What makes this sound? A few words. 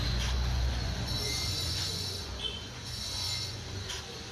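spray foam gun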